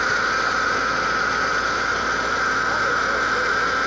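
Fire engine's pump and engine running steadily as they feed a fire hose: a loud, constant high whine over a noisy rumble.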